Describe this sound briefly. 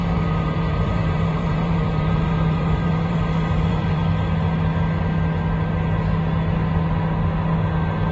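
Farm machinery working a field.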